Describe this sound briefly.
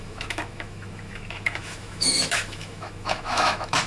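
Benchtop vortex mixer running, mixing a microcentrifuge tube of spore-suspension dilution held on its cup.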